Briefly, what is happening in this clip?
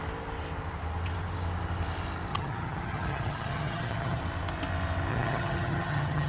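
A motor engine running steadily with a low hum.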